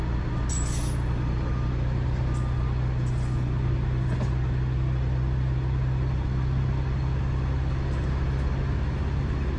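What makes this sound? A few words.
locomotive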